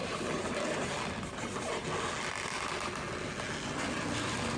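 Latex twisting balloon rubbing against itself and the hands as it is bent and twisted into a balloon dog's legs, a steady scratchy rubbing.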